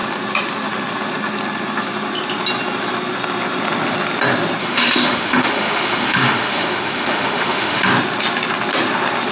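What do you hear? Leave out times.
Metal ladle clinking against the rim and side of an aluminium pot again and again as a fish head simmering in sauce is basted.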